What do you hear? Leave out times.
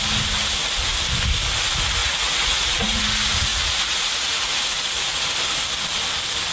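Sliced mushrooms frying in a wide black pan, sizzling with a steady hiss.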